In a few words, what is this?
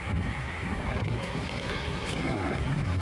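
bicycle riding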